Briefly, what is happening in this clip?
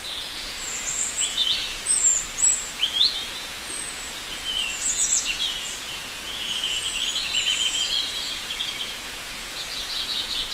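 Small birds chirping and singing over a faint steady hiss: many short high whistles, quick rising and falling notes and rapid trills, one after another.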